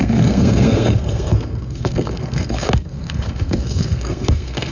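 Cardboard boxes being handled, with keys jangling and a few sharp knocks.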